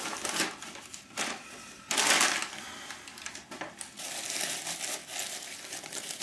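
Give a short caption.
Paper bag and foil-and-paper burger wrapper crinkling and rustling in irregular bursts as a burger is pulled out and unwrapped by hand.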